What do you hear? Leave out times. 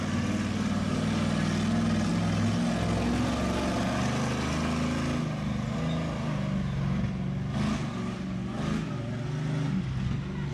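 Monster truck engine running loud and revving, its pitch rising and falling with the throttle as the truck drives across a dirt and grass field.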